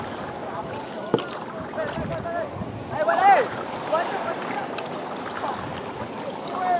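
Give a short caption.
Water sloshing and splashing around a small paddled boat moving through small waves.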